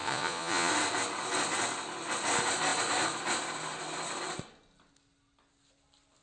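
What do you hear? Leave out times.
Single-phase electric mini crane hoist (monkey lift) running loud, its motor winding in the rope to haul a load up.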